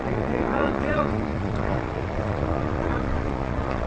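Distant voices of footballers and spectators calling out across the ground, over a steady low hum and some wind on the microphone.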